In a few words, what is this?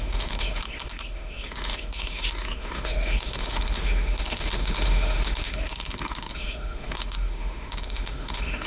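budgerigar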